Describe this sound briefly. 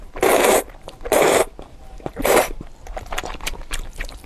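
Spicy instant fire noodles slurped up from chopsticks, close to the microphone: a string of short, noisy slurps at uneven intervals, with wet chewing between them.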